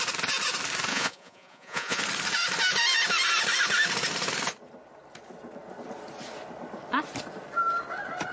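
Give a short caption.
Cordless drill driving a wood screw into the wooden handle and foot of a home-made soil tamper.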